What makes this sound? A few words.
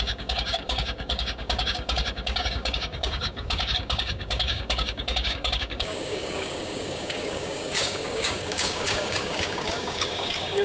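tractor engine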